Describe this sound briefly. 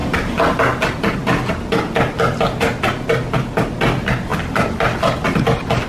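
Plastic spoons knocking and scraping against plastic cups and a bowl as an ice cream mixture is stirred and mashed.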